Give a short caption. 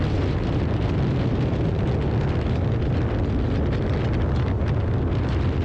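Wind buffeting the microphone of a motorcycle riding at highway speed, over a low drone of engine and road.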